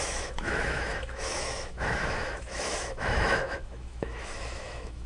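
Glass noodles in a thick sauce being tossed and stirred with chopsticks in a glass bowl: soft, wet, sticky squelches about every half second.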